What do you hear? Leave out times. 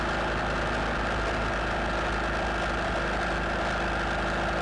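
Steady engine and road noise of a vehicle cruising at motorway speed, its pitch holding constant throughout.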